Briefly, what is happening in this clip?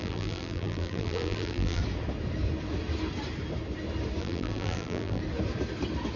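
Freight train tank cars rolling past close by: a steady rumble of steel wheels on rail, with a few sharp clicks as wheel sets cross rail joints.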